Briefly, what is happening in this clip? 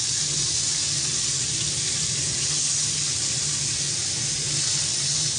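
Spice-marinated fish pieces sizzling in a little hot oil on a flat tawa as they are laid in one by one: a steady frying hiss with frequent crackles and pops, and a steady low hum underneath.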